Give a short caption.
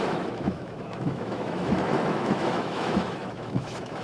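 Thunderstorm wind and rain on the microphone: a steady rushing noise with frequent sharp pops.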